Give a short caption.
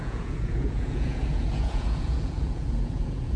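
Car interior driving noise.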